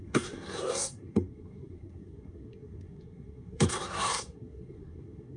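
A spoon scraping twice against a stainless-steel mixing bowl while scooping out a thick condensed-milk and lemon cream, the second scrape opening with a light clink. A steady low hum runs underneath.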